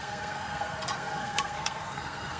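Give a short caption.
Steady engine-like hum, with a few light metallic clicks of hand tools.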